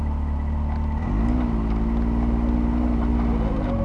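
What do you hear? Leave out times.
Off-road vehicle's engine idling steadily, heard close from the hood.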